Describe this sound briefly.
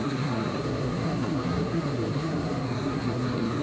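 Home-built combustor for a steam boiler firing steadily, its flame blasting against a steel plate with a loud, even rushing noise that does not change.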